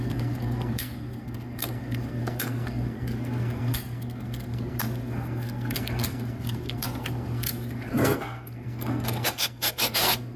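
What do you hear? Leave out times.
Oscillating multi-tool running with a steady buzz as its blade cuts caulk along a wooden door jamb, with light scraping clicks.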